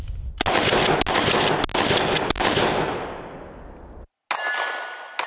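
A rapid string of about eight gunshots over a deep rumble, fading and then cutting off suddenly. A sharp metallic clang follows and rings as it fades.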